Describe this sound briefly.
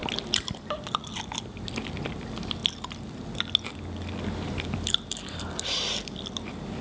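Close-miked chewing of a mouthful of fries in melted cheese sauce.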